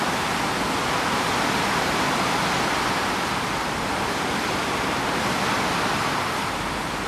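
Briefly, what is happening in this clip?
Bow wave of a large ship's hull: a steady rush and splash of water, swelling and easing slowly.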